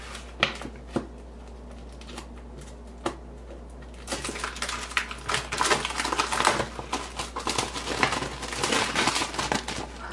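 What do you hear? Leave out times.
Handling of stationery on a tabletop. First there are a few separate light taps and clicks as a hole-punched planner divider is moved about.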